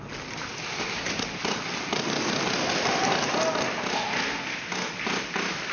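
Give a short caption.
Players on the move in an airsoft game.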